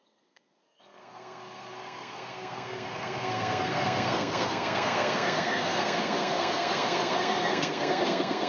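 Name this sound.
freight train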